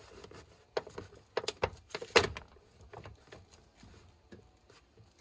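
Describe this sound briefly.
Plastic door trim panel of a 2010 Toyota Tundra being hung back on the door and pressed home: a series of sharp clicks and knocks as its retaining clips snap into the door and the panel is knocked into place.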